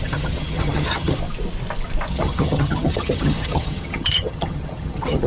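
Steady wind and water noise around a small open boat, with one bright clink of two glass beer bottles tapped together about three and a half seconds in.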